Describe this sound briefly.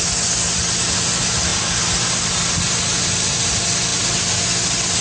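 Pressure-washer jet blasting a carpeted minivan floor mat.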